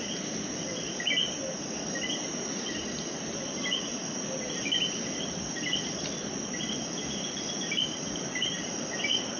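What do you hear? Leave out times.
Night chorus of calling insects.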